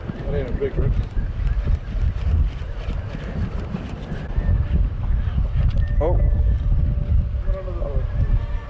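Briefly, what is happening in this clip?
Gusty wind rumbling on the microphone.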